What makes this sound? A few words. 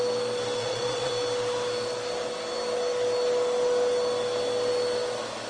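vacuum cleaner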